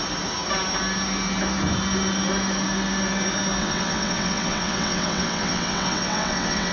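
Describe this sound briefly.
Vector Revolution 180 CNC contour edgebanding machine running, a steady whirring hiss with a constant high whine.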